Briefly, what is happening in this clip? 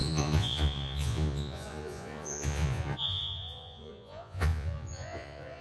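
Indoor volleyball play in a large gym: repeated sharp smacks of the ball being hit and striking the hardwood floor, with short high squeaks of shoes on the court and players calling out now and then.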